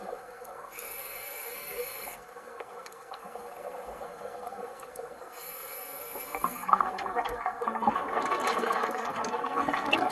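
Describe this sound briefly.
Scuba diver breathing through a regulator underwater.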